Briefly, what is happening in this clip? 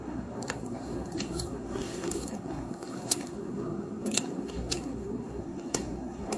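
Close-up eating sounds: chewing and crunching of pan-fried galunggong (round scad).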